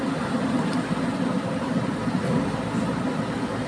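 A steady, low background hum runs throughout with no speech, unchanging in level.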